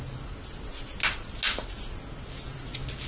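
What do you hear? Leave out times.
Plastic back cover of a Samsung Galaxy S5 being pressed and snapped into place on the phone.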